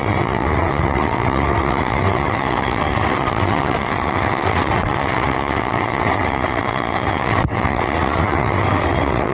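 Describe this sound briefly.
Steady outdoor background rumble and hiss with a low hum, broken by three short sharp clicks.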